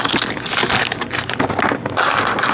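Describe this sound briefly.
Foil trading-card packs and cellophane wrap crinkling as a hobby box is opened and its packs are handled, with light cardboard rustles and clicks.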